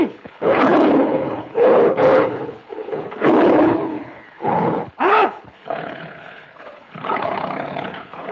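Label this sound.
tiger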